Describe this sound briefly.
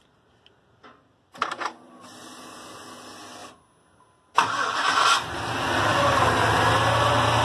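GM LS V8 started by remote start: a short steady electric hum of the fuel pump priming.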